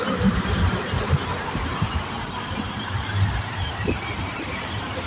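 Street ambience picked up by a hand-held phone while walking: a steady low rumble with irregular soft thumps, and faint passing traffic.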